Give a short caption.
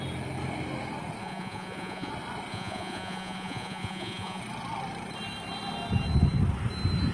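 Road traffic: a vehicle passes close by.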